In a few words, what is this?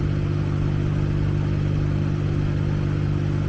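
litter vacuum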